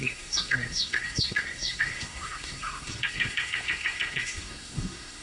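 Nightingale singing. A two-part phrase, a high note sliding down then a lower note, comes four times in quick succession, then a fast run of about nine notes, with a few faint low thumps underneath.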